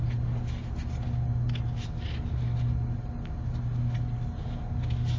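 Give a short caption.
Crochet hook and yarn being worked: soft, scattered ticks and scratches.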